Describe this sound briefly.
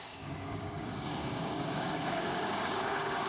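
Dirt modified race cars' V8 engines running at speed around a dirt oval, several cars together in a loud, continuous drone.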